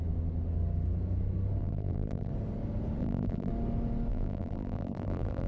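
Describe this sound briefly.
Road and tyre rumble heard inside the cabin of a 2017 Honda N-BOX Custom under way, with its 660 cc turbocharged three-cylinder engine.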